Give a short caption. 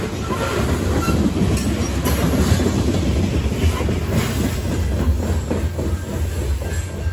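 Freight train of covered hopper cars rolling past close by, its wheels clattering over the rail joints, the sound fading as it draws away.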